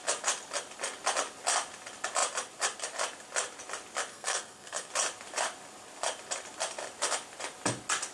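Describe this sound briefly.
3x3 speed cube being turned fast in a speedsolve: quick bursts of plastic clicking and clacking from the layers, broken by short pauses.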